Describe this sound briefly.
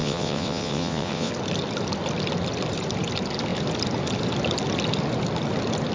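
Small stream of water pouring steadily over a rock ledge into a pool, a continuous splashing trickle.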